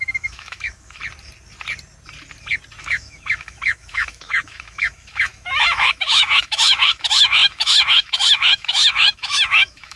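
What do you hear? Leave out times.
Jungle bush quail calls played as a hunting lure.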